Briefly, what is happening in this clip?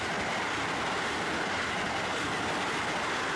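Keikyu N1000-series electric train running past at speed without stopping.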